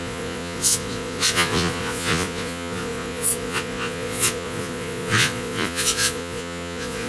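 Scattered light clicks and taps, about a dozen, as a soldering iron and tools work on the solder side of a TV circuit board to desolder capacitors, over a faint steady hum.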